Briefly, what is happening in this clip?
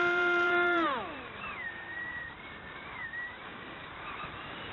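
Model aircraft's motor and propeller, heard from on board, running at a steady high pitch.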